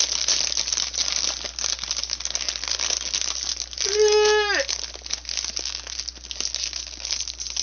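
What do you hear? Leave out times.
Plastic snack bag of cheese curls crinkling and crumpling as it is handled and folded shut.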